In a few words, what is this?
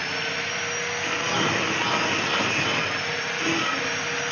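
machine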